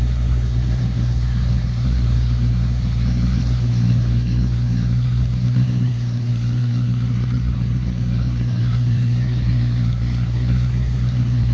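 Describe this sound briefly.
Honda CBR1000RR Fireblade's inline four-cylinder engine idling steadily through a Scorpion aftermarket exhaust.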